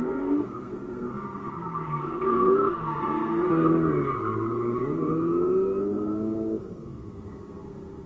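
Drift cars sliding through a corner, their engines revving up and down with the throttle over tyre squeal; the sound drops off sharply about six and a half seconds in.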